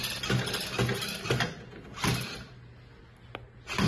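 Small gear motors and plastic gears of a remote-control robot puppy toy whirring as its legs move, with plastic clicks about twice a second. The whirring stops about two and a half seconds in; a faint click and a sharp knock follow near the end.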